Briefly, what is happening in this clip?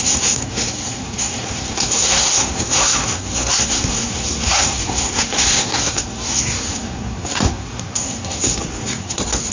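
Cardboard boxes being handled: a small box's lid pushed shut and small boxes lifted and shifted in a large cardboard carton, giving irregular short scrapes, rustles and knocks of cardboard.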